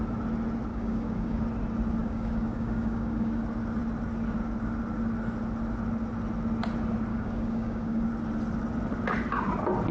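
Home-built 12 V BLDC motor-generator spinning under a light load, giving a steady hum with a higher whine. A few knocks and clicks come near the end.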